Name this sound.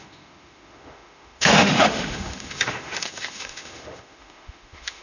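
rifle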